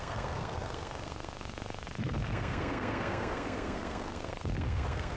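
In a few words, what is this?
artillery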